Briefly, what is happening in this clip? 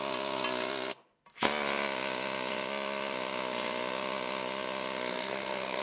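Pneumatic air chisel hammering on a concrete block to knock off the rough bumps and slag on its bottom edge.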